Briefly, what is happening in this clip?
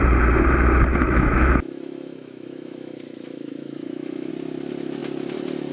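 Motorcycle engine running while being ridden, in several stretches cut together.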